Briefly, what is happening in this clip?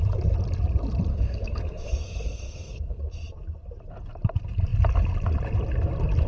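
A scuba diver breathing through a regulator underwater.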